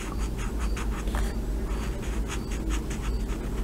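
AspireColor alcohol marker scratching on a colouring-book page in many quick, short strokes as a small section of a mandala is filled in; faint.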